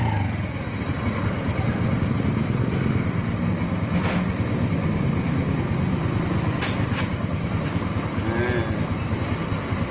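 Freshly rebuilt Honda Supreme motorcycle's air-cooled single-cylinder four-stroke engine running steadily just after starting, with a few sharp clicks.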